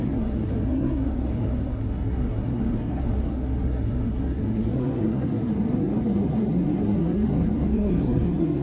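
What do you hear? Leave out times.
Straight-piped Detroit Diesel Series 60 inline-six diesel in a Kenworth truck, heard from inside the cab as it drives. Its drone climbs in pitch and drops back several times as the truck works through the gears.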